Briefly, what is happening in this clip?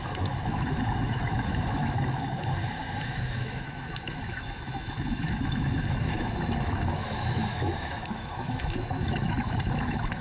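Scuba diver breathing through a regulator underwater: a hiss with each inhale.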